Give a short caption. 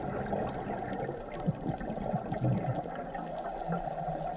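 Scuba breathing heard underwater through the regulator.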